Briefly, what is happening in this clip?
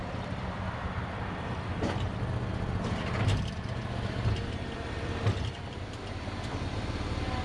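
Ride-on zero-turn mower's engine running as it is driven up the ramp onto an aluminium trailer, with sharp metal clanks from the ramp and deck a few times.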